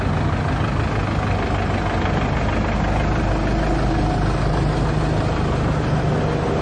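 Steady street traffic noise with a vehicle engine running, a low hum under the road noise.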